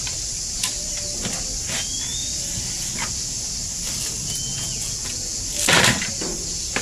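Kitchen knife cutting through watermelon over a plastic basin: faint cutting clicks, then a louder crunching cut about five and a half seconds in and a sharp knock a second later. A bird gives a short rising chirp every few seconds.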